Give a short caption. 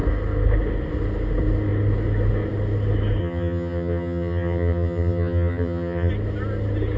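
The motor of a rigid inflatable boat running steadily underway, a constant low engine hum.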